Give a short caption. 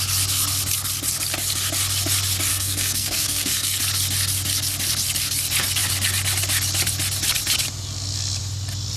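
600-grit wet sandpaper rubbed by hand back and forth over a plastic headlight lens: a steady scratchy rasp with a few brief pauses. It is smoothing off the cloudy, UV-weathered surface layer of the lens.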